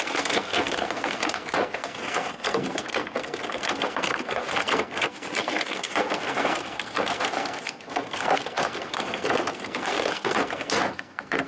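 Clear plastic blister packaging crinkling and crackling continuously as it is handled and pulled apart, with many sharp crackles.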